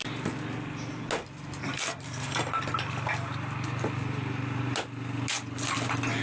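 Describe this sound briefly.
Hammer striking while a short log is split into kindling: irregular sharp knocks, about a dozen, some close together in pairs.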